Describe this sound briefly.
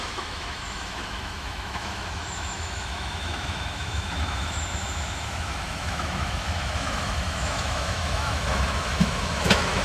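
ČSD class 464.2 steam locomotive working hard from a standstill.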